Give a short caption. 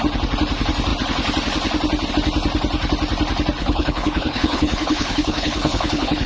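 Engine-driven mobile circular sawmill running steadily under load, its circular blade ripping old coconut-wood planks into boards.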